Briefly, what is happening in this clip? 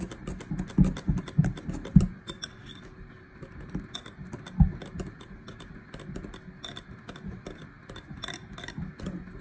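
Wire balloon whisk beating cream by hand in a glass bowl, its wires clicking and tapping rapidly against the glass.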